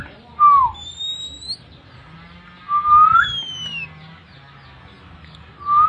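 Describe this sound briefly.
Oriental magpie-robin (kacer) giving clear whistled calls.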